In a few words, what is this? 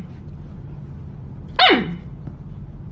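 dog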